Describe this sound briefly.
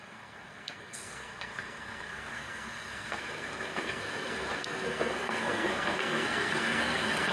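Two-car British Rail Class 108 diesel multiple unit approaching and passing.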